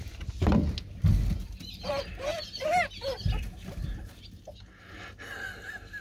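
Two loud knocks about half a second in, then a run of short squeaky animal calls that rise and fall in pitch, and a thin wavering whine near the end.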